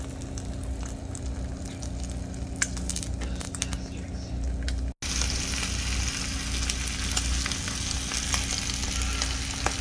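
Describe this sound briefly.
Smoked steaks searing in a hot cast iron skillet: a steady sizzle with scattered pops and crackles from the fat.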